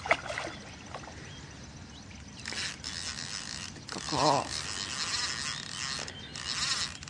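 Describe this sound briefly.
Sounds of playing a hooked grass carp on rod and reel: short bursts of reel noise and splashing in the water.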